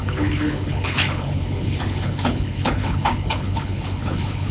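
Snooker balls clicking as they are struck and collide, a few sharp clicks spread irregularly over a steady low hum.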